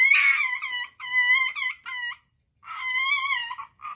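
Pet fox whining: a run of high-pitched, wavering cries in two bursts with a short pause between them. It is the fox's upset complaining just after a squabble with another fox.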